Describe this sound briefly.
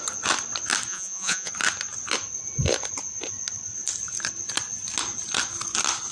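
Pieces of half-roasted grey clay, roasted crisp, cracking and crunching as fingers press and snap them in a bowl.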